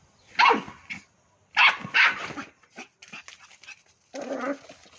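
West Highland white terrier puppy barking: one sharp bark about half a second in and two more close together about one and a half seconds in, then quieter short sounds.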